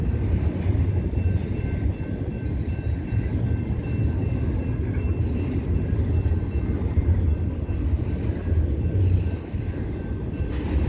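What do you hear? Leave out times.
Double-stack intermodal container cars of a freight train rolling past over the crossing with a steady, loud low rumble. Thin high tones come and go above it.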